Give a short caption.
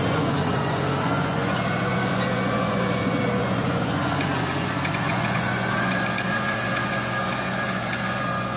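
Türk Fiat 480 tractor's turbocharged diesel engine running under heavy load while pulling a three-furrow plough through hard, dry ground. Its pitch sags and recovers several times as the plough digs in, the engine straining.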